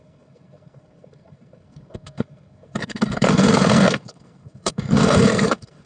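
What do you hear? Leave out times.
Domestic sewing machine stitching fabric in two short runs.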